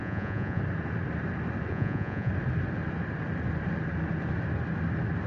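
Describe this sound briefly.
Steady road and engine noise inside a car's cabin at highway speed: an even rush of tyre and wind noise that doesn't change.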